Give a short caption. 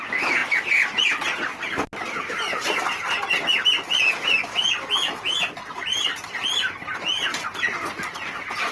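A flock of young white chickens peeping.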